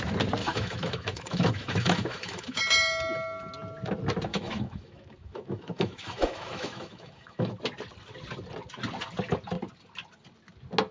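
Water splashing and sloshing with knocks and rattles as a wet wire-mesh fish trap is shaken and worked over a boat's fish hold to tip grouper into it. About two and a half seconds in, a single metallic ring fades out over about a second; the rest is quieter scattered knocking of the trap against the hatch.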